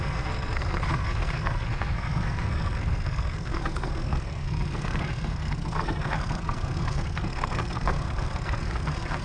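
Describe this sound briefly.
Wind buffeting the microphone of a camera on a moving e-mountain bike, a steady low rumble, with the tyres crunching and rattling over a loose gravel track.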